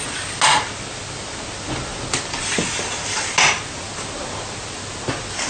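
A large metal light stand being extended, its tube sections sliding up with two sharp clicks a few seconds apart and a few fainter ticks between.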